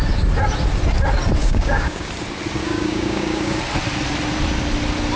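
Outdoor ambience of low rumbling gusts with a few short bird-like chirps, then, from about one and a half seconds in, a steady low engine hum from a distant motor.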